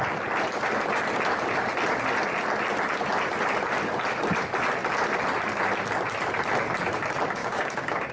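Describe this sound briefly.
Audience applauding steadily for an award recipient.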